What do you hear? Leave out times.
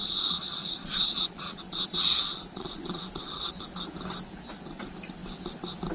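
Raccoons feeding at a food bowl.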